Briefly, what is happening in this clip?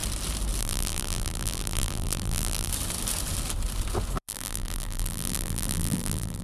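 Driving in heavy rain, heard from inside a car: a steady low rumble of engine and road noise under the hiss of wet tyres and rain on the car.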